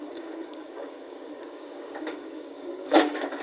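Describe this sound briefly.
Diesel engines of a JCB 3DX backhoe loader and a tractor running steadily while the loader works.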